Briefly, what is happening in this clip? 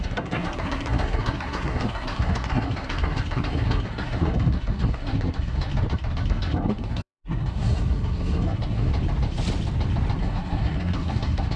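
Fishing boat's engine running at idle under a loud, steady low rumble of wind on the microphone.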